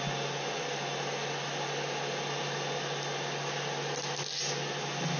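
Cooling fans in a Creality CR-10 3D printer's control box running with a steady hum, the printer just switched on. A brief rustle about four and a half seconds in.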